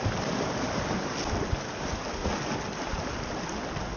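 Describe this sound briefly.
Rushing river water around a kayak, with wind buffeting the camera's microphone in low, uneven thumps.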